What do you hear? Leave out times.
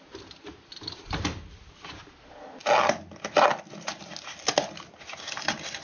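Metal tools and sockets clinking and clattering as a gloved hand rummages through a plastic socket-set case.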